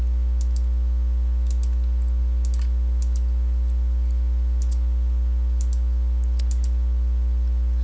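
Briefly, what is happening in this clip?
Computer mouse clicking, short sharp clicks often in close pairs at irregular intervals, over a steady low electrical hum.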